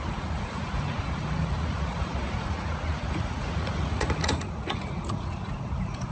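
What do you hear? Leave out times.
Small metal parts of a brass water pressure regulator knocked and clicked while being fitted by hand.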